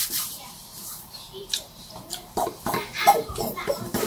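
A man's short muffled vocal sounds with his hand at his mouth, starting about two and a half seconds in after a very quiet stretch with a few faint clicks.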